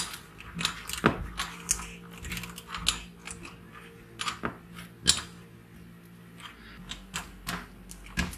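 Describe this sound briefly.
Ratchet wrench clicking in short runs, with metal tools clinking on steel, as the pivot bolt of a corking machine's lever is tightened. The clicks come in irregular clusters with pauses between them.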